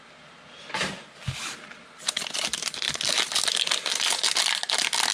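Plastic wrapper of a 2020 Panini Chronicles trading-card pack crinkling as it is torn open, dense and continuous from about two seconds in, after a few light handling clicks.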